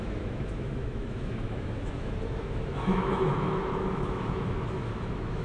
mainz: dom - the city, the country & me: mainz cathedral
inside the cathedral (with six seconds reverberation), voices and steps
the city, the country & me: september 26, 2013